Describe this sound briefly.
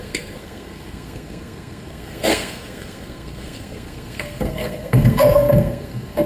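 Clicks and clanks of a metal rear brake caliper being handled and set into place over the brake pads.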